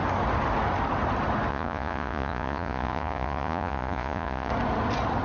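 Steady outdoor background noise: an even low rumble with hiss and no distinct events.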